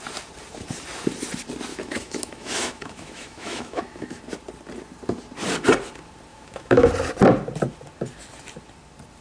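A cardboard gift box being handled and opened: scattered light rubs and taps, then a few louder scrapes as the lid slides off the box base, about five and a half to seven seconds in.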